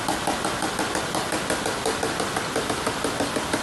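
Stylus tapping on a tablet screen: a quick, even run of light ticks, about six a second, as the dots of a scatter plot are drawn one by one.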